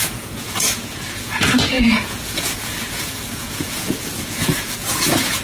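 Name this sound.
packaging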